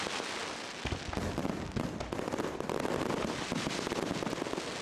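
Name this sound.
fireworks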